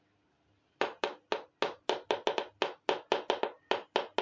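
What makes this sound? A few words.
toy pot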